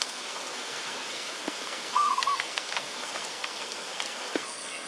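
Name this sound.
bird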